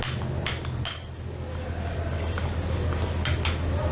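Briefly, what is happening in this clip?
Wooden rolling pin with handles rolled back and forth over dough on a granite countertop, giving irregular sharp clicks and knocks.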